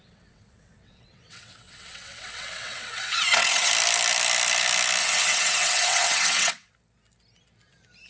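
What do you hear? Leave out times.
Makita cordless impact driver driving a fastener in two runs.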